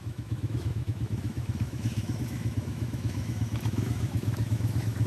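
Motorcycle engine running at low revs, a steady low putter as the bike creeps along a muddy trail.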